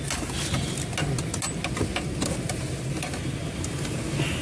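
A screwdriver working out the screws at the side of a car's dashboard console frame: a run of irregular sharp clicks and ticks of the metal tool against the screws and the plastic trim.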